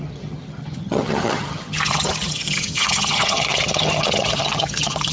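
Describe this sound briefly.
Water poured in a thin stream onto raw rice in a terracotta bowl, splashing and trickling.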